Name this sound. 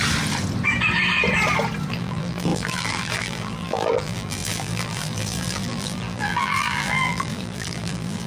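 rooster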